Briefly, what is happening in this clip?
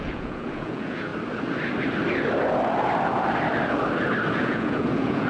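A steady rushing, rumbling noise.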